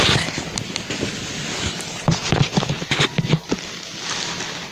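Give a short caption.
Handling noise of a phone held right against the skin and bedsheet.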